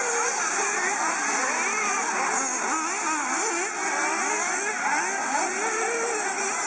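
Several 1/8-scale nitro RC buggy engines racing together, a high buzzing whose pitch keeps rising and falling as the cars accelerate and slow through the corners.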